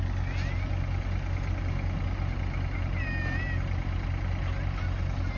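Tractor engine running steadily, powering a paddy thresher being used to winnow rice: a continuous low drone with a fast even pulse and the whir of the machine. A few short high chirps come through about a half, three and a half and five and a half seconds in.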